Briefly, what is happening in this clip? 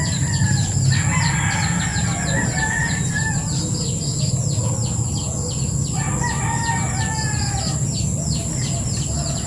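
Chickens calling over and over.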